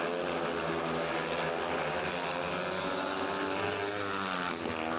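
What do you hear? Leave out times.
Several 500cc single-cylinder speedway motorcycles racing at high revs.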